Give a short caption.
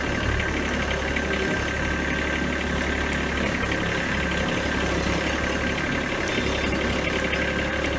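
Compact farm tractor's engine running steadily, heard from on the machine.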